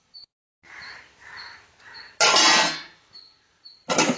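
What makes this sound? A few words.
pots and pans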